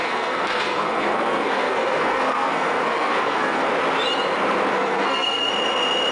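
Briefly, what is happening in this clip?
Menck M152 cable-operated crawler excavator working at demolition: a steady, dense mechanical rattle and rumble.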